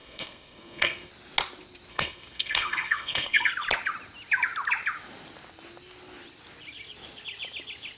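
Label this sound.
knocking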